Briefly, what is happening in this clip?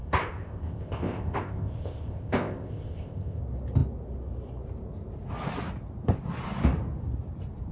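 Belongings being moved and sorted by hand: short spells of rustling and a few sharp knocks and clicks, on and off throughout.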